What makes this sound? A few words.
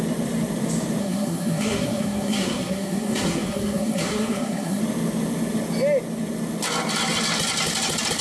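diesel engine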